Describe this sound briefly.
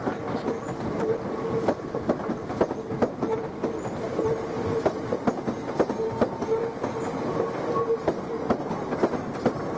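Southeastern Class 465 Networker electric multiple unit passing close at low speed, its wheels clicking over rail joints and pointwork.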